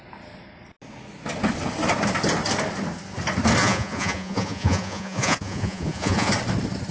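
Mercedes Econic refuse truck with a Geesinknorba GPM IV body working at the kerb: its engine runs with a steady low hum under dense clatter and knocking from plastic wheelie bins and the rear bin lifter. The noise jumps up sharply about a second in, and the sound cuts out for an instant twice.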